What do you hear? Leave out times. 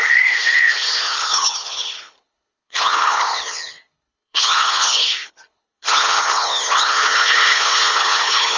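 DeWalt DWD014 corded drill test-run after a new armature and carbon brushes were fitted. Two quick trigger blips.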